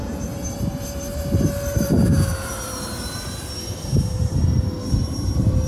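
Twin 64 mm electric ducted fans of a radio-controlled A-10 Thunderbolt II model whining steadily in flight, the pitch dropping slightly about halfway through. Gusts of wind buffet the microphone.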